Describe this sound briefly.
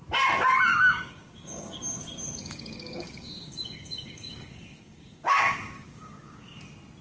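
Dog barking.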